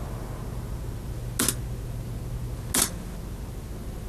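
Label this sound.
click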